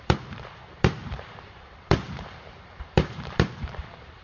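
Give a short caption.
Aerial firework shells bursting in a fireworks display.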